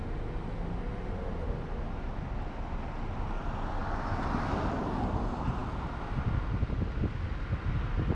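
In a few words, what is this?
car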